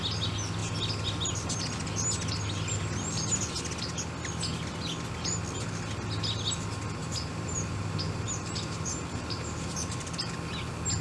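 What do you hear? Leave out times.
Ruby-throated hummingbirds chipping and chattering.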